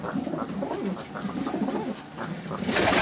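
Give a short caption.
Domestic pigeons cooing over and over, low warbling coos that rise and fall.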